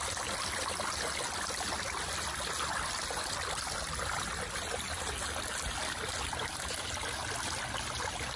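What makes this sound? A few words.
fountain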